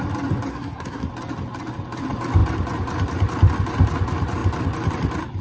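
Electric domestic sewing machine stitching steadily through layered cotton at an even speed, stopping near the end.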